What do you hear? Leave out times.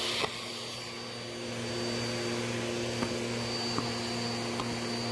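Vacuum cleaner running with a crevice tool on a shag rug, sucking up paper heart cut-outs: a steady motor whine with scattered small clicks.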